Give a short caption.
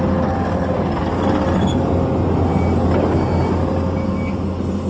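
Mustang compact track loader's diesel engine running as the machine drives close by.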